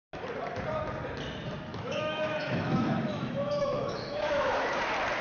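Basketball game sound in a gym cuts in about half a second in: a ball bouncing and squeaks of sneakers on the hardwood court, over voices from the crowd and players. The crowd noise swells near the end.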